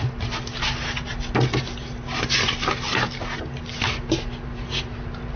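Paperback picture-book page being turned by hand: soft paper rustling and sliding, with a few light clicks and taps from handling the pages.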